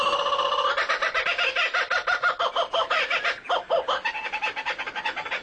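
Bird calls in a fast, pulsing chatter, several notes a second, growing quieter over the last couple of seconds.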